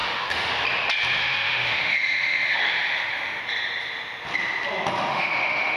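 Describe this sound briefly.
Basketball bouncing and thudding on a hardwood gym floor during play: irregular, sharp impacts that echo through a large, hard-walled gym.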